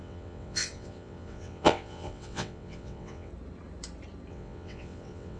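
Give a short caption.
A metal fork clinking against a plate.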